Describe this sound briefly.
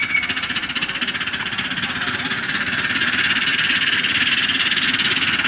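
Miniature live-steam locomotive.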